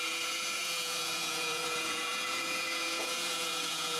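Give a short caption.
Vacuum cleaner running steadily, a loud motor whine over rushing air, with its wand nozzle held against a cat's fur.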